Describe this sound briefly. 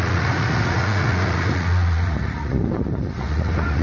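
Lada Niva's engine revving up and down again and again, under load as the 4x4 tries to drive itself out of a ditch it is stuck in. Wind on the microphone.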